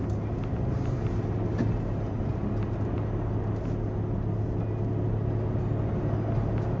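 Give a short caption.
Toyota FJ Cruiser's 4.0-litre V6 running at a steady low pitch while driving slowly on a muddy dirt road, heard from inside the cabin, with mud-terrain tyre and road noise and a few scattered small clicks and knocks.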